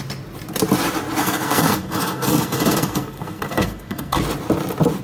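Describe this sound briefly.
Cardboard toy box with a clear plastic window being opened and handled: scattered rustling, scraping and crinkling.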